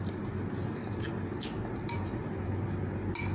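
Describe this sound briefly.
Metal fork and spoon clinking and scraping against a ceramic noodle bowl while eating: a dozen or so short, irregular clinks, a few of them ringing briefly.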